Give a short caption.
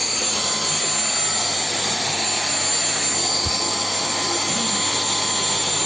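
Alfawise AR182BLDC cordless stick vacuum's brushless motor running steadily with a high whine.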